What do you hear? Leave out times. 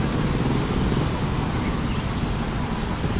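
Outdoor ambience: a steady high-pitched insect drone over a low rumble.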